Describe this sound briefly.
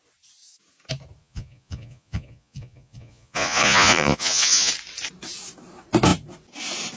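Handling noises from plastic household storage items: an irregular string of knocks, clicks and scrapes in short clusters.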